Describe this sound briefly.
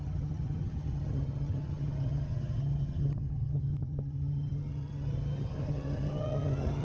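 Dodge Charger Hellcat's supercharged 6.2-litre V8 accelerating, its pitch climbing.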